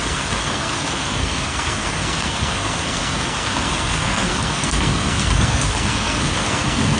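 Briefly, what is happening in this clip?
Steady rain hissing.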